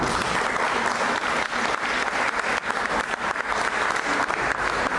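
An audience applauding, many hands clapping together at a steady level.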